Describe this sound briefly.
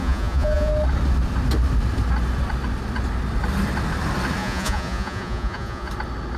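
City bus running through traffic, heard from inside.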